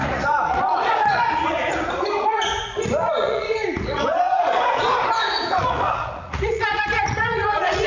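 A basketball being dribbled on a hardwood gym floor, with repeated bounces, sneakers squeaking briefly, and players' voices echoing in the large hall.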